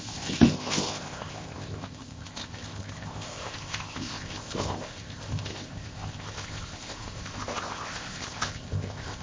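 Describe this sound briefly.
Outboard motor idling with a steady low hum, while water sloshes and splashes against an inflatable boat and a wet fishing net is hauled aboard, with scattered knocks and drips.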